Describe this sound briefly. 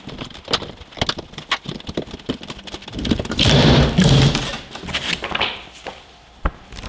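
Crate being unpacked by hand.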